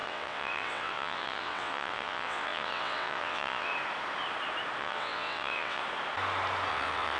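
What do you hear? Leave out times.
Steady hiss of a trail camera's microphone in woodland, with faint brief bird chirps scattered through.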